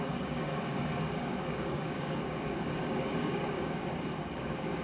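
Homemade propane forge burner (a kompor tikus gas valve feeding a 3/4-inch pipe) burning with a blue flame jet: a steady, low rushing roar. The blue jet is the sign that the burner is assembled correctly.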